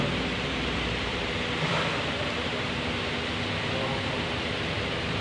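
Steady background noise, an even hiss that holds at one level throughout.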